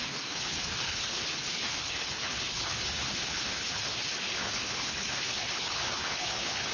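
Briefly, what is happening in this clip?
Heavy rain falling steadily on a wet concrete surface, a dense, even hiss of drops splashing into shallow puddles.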